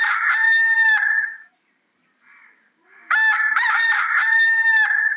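Rooster crowing twice, each crow a long call of about two seconds. The first is already under way at the start and the second begins about two and a half seconds in.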